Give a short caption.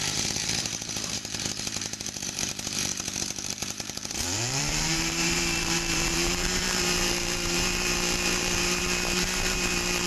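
Mitsubishi TL26 26cc two-stroke brush cutter engine pull-started, catching almost at once and idling.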